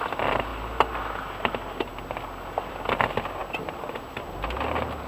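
Off-road SUV crawling through deep mud ruts, heard from inside the cabin: a low engine drone under scattered sharp clicks, knocks and creaks from the body and suspension as it lurches over the ruts. The engine note swells briefly near the end.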